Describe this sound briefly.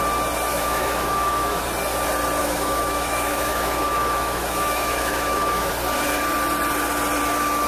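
Handheld hair dryer running steadily, blowing air through hair, with a steady motor whine over the rush of air.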